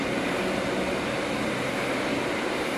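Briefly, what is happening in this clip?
Bucharest Metro train heard from inside the carriage as it pulls out of a station into the tunnel. The running noise and motor whine grow steadily louder as it gathers speed.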